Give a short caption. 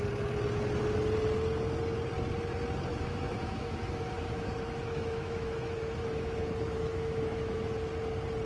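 Mahindra Arjun Novo 655 DI tractor's four-cylinder diesel engine idling steadily.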